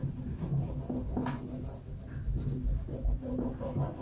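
Fingertips rubbing a rub-on décor transfer through its plastic backing sheet onto a bare wooden drawer side, pressing the design down so it sticks: a faint scratchy rubbing, with one light click about one and a half seconds in.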